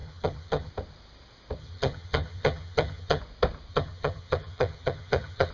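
Hammer knocking on the trailer bunk's welded metal edge flange, a run of about twenty evenly spaced strikes at roughly three a second, with a short break just over half a second in, as the flange is driven off the bunk.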